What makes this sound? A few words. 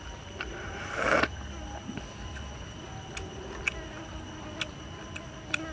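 eating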